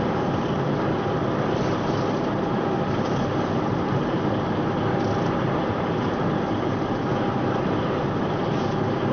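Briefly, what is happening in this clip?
A concrete mixer truck's diesel engine running steadily as the truck moves slowly, heard from the cab.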